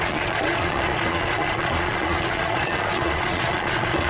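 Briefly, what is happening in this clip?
KitchenAid stand mixer running on its low stir setting, the motor humming steadily while the beater churns thin liquid ingredients in the steel bowl.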